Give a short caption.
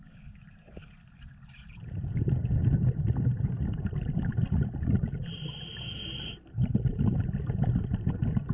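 Scuba regulator heard underwater through the camera housing: rumbling bursts of exhaust bubbles alternating with about four short hisses of inhalation. Between breaths come sharp clicks and scrapes from gloved hands working the riverbed.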